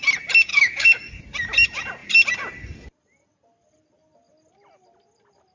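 Grey francolins calling: two runs of loud, shrill, repeated notes, about three strong notes in each, then the sound cuts off abruptly about halfway through.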